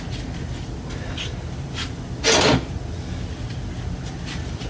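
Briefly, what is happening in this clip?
Workshop handling noise at a wood-lamination glue-up: scattered small clicks and knocks of clamps and wood strips on a bending jig.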